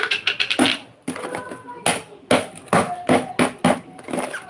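A run of sharp, irregular taps and knocks, roughly two to three a second, as objects are handled close to the phone.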